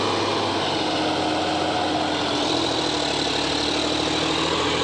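John Deere 5405's three-cylinder turbo diesel engine running steadily under load at about 1800 rpm, pulling a 20-disc harrow in four-wheel drive.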